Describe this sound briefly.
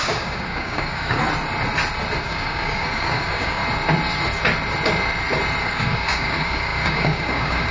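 New York City subway train at a station.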